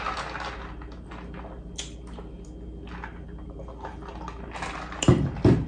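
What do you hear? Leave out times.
Scattered clinks and taps of a fork and food against a plate while eating.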